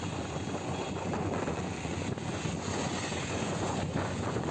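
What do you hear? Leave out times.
Busy street traffic heard from a moving vehicle: steady road and engine noise.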